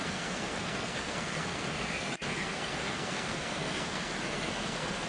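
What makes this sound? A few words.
waterfall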